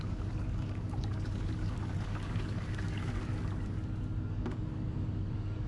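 Cold water poured from a plastic jug into the water inlet of a commercial filter coffee brewer, splashing and trickling for about four seconds. A click follows, then a sharp knock near the end.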